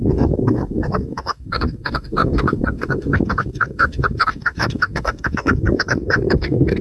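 Chukar partridge calling in a fast run of short, repeated clucking notes, about four or five a second, with a low even rumble underneath.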